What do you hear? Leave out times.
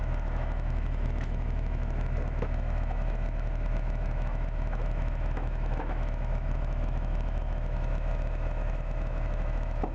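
2007 Carrier central air-conditioner condensing unit running, its compressor and condenser fan giving a loud, steady hum with a constant tone.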